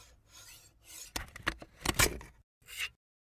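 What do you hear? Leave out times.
Hard plastic snapping and crunching in an irregular run of sharp cracks and clicks.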